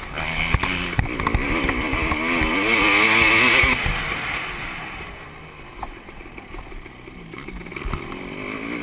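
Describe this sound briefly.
Dirt bike engine revving up and down as the throttle is opened and closed, heard from a camera mounted on the bike. Sharp knocks are scattered through it as the bike rides over the rough dirt track.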